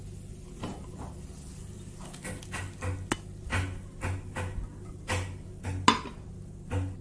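Wooden spoon scraping and knocking against a small frying pan as a hot tempering of ghee, oil and spices is emptied into a pot of curry, with a light sizzle. A run of short scrapes and taps, the sharpest knock near the end.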